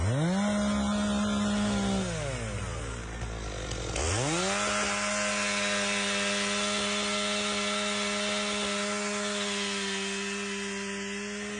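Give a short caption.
Two-stroke chainsaw revved to full throttle and held there while cutting into a tree trunk.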